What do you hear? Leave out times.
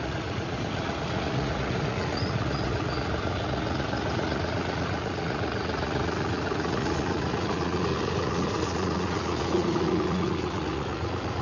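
John Deere 5310 tractor's diesel engine running steadily with a strong low hum while the mounted backhoe is worked.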